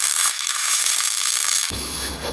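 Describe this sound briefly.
Small screws being turned into a 3D-printed plastic enclosure with a precision screwdriver: faint scraping and ticking with a few sharp clicks.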